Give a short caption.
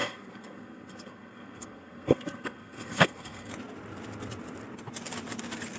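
A few light knocks and taps from a spatula against a steel bowl and plastic container.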